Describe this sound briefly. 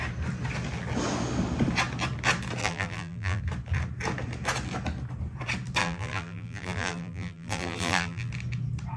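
Young puppies shuffling and scrabbling about, with scratchy clicks and rustles and a dog panting, over a steady low hum.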